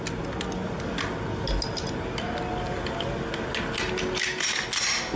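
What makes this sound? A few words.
pistol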